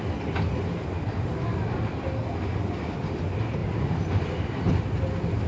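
Kintetsu Nishi-Shigi Cable funicular car running downhill on its rails: a steady low rumble with a few faint clicks, and one sharp knock near the end.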